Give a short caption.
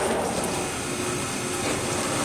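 Tire-cutting machine running as it turns a large foam-filled loader tire against its cutter.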